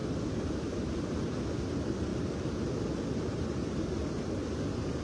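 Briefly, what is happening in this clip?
Steady rushing of a swollen, muddy river pouring over a weir, an even low roar of water with no breaks.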